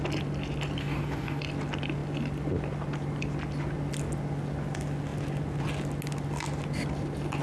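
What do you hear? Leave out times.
A person chewing and biting charcoal-dough pizza, with small crisp crunches and wet mouth clicks scattered through. A steady low hum runs underneath.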